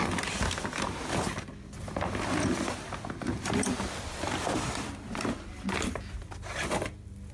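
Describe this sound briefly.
Handling noise from a backpack and papers being picked up and moved about.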